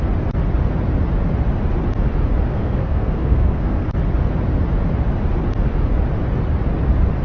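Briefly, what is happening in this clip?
A steady, deep rumbling noise, a 'space sound' track presented as the sound of a cratered moon or dwarf planet, heaviest in the bass.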